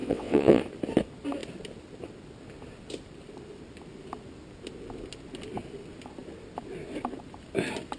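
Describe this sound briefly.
Mountain bike rolling down a stony singletrack.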